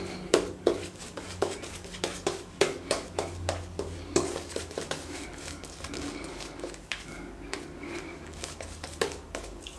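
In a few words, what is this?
shaving brush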